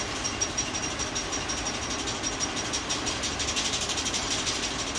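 A small geared mechanism running steadily, with a light regular clicking about four times a second.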